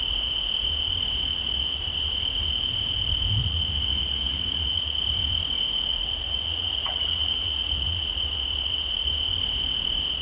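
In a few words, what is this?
insects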